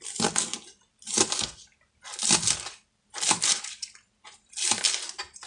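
Kitchen knife slicing through a bunch of spring onions onto a plastic cutting board: five cuts about a second apart.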